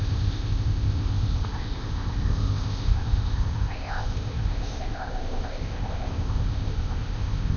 角板山公園, 桃園市復興區 - walking in the park
in the park, Lawn mower, Traffic sound, Tourists, Dog, The plane flew through